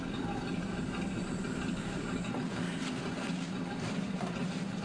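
A steady low hum, with a few faint clicks in the middle.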